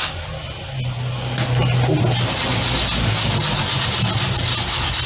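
Garlic being grated on a stainless-steel box grater: quick, repeated rasping strokes, with a short lull near the start.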